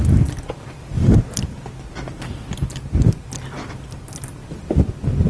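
A few soft, irregular thumps and rustles of people moving and handling things, over a steady low hum.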